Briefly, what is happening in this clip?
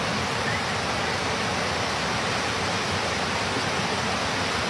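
Muddy floodwater rushing through a street in a torrent, a steady, even rush of water that does not let up.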